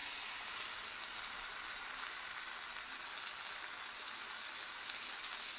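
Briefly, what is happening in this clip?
Eggs frying in oil in a nonstick wok among sautéed greens and onion: a steady, high sizzle that slowly grows quieter.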